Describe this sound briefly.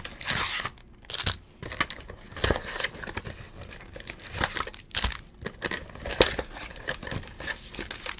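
Foil-wrapped 2018 Topps Museum Collection baseball card packs crinkling and cardboard boxes rustling as the packs are pulled from the opened boxes and set down, in short irregular bursts.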